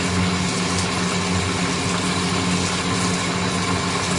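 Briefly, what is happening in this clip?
Thick soy-based sauce bubbling and sizzling steadily around chicken thigh steaks in a double-sided grill pan, the sauce cooked down until nearly dry. A steady low hum runs underneath.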